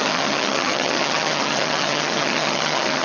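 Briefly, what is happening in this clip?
Shallow, fast river rushing over a stony bed: a steady, even rushing of water.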